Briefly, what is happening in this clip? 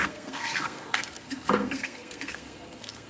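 Silicone spatula stirring and scraping chicken in sauce around a skillet.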